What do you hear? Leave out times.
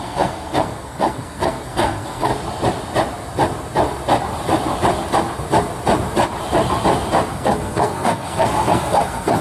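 Steam locomotive starting away with a train: a steady hiss of steam.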